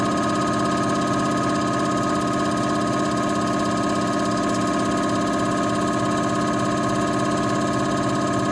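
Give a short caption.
Common rail injector test bench running: its motor-driven high-pressure pump turns at 800 rpm, holding 1600 bar rail pressure while a Bosch 0445120227 injector is tested. It makes a steady, unchanging machine hum and whine with several held tones.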